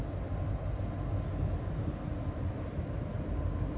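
Steady low rumble of the 8,600-TEU container ship Budapest Express's engines and machinery as it moves past close by, with a faint steady hum over it.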